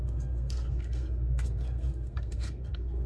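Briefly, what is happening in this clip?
A green pleated wrapper cup crinkling as a mochi is peeled out of it by hand: a run of short, irregular crackles over a steady low hum.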